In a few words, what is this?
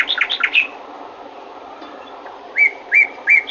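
bird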